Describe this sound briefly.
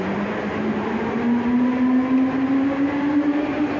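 Mumbai suburban electric local train pulling out of the platform and gathering speed, its traction motors giving a whine that rises slowly in pitch over the steady noise of the wheels on the rails.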